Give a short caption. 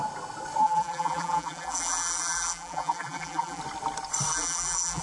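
Underwater recording of a scuba diver breathing through a regulator.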